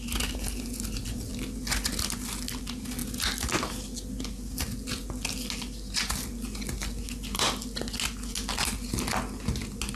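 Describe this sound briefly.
Dry, brittle soap being cut and crunched: a continual irregular run of sharp crackles and snaps as the soap breaks apart.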